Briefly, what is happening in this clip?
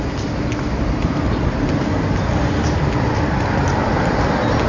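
Street traffic noise: a car approaches along the road and passes close by.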